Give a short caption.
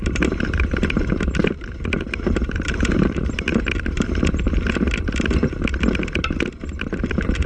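Ride noise of a vehicle moving over a rough, leaf-covered dirt track: a dense low rumble full of small knocks and rattles.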